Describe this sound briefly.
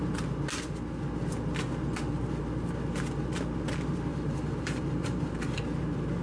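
Tarot cards being shuffled overhand by hand: a steady run of light card clicks and flicks.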